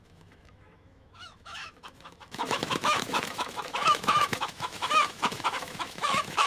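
Rooster clucking: a couple of short calls, then, from about two and a half seconds in, a loud rapid run of short calls lasting some four seconds.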